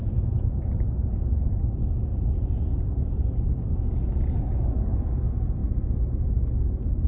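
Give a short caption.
Car engine and road rumble heard from inside the cabin while crawling in heavy traffic.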